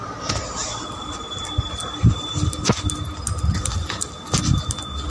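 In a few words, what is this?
handling noise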